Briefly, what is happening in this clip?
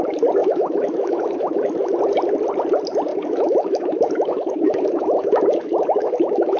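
Aquarium water bubbling steadily: a dense, even stream of air bubbles, low in pitch.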